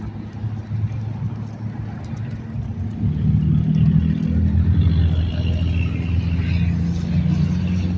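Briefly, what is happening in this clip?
Car engine noise from nearby street traffic.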